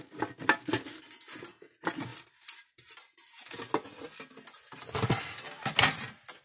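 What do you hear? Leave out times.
Sheet-metal case of an old mechanical fence charger being worked loose and pulled apart by hand.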